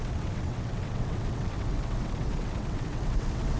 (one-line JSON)
{"title": "crackling high voltage wires", "date": "2011-09-26 16:40:00", "description": "actually they are difficult to record, cause high voltage field around just makes my to act in wild ways, overload...", "latitude": "55.55", "longitude": "25.56", "altitude": "101", "timezone": "Europe/Vilnius"}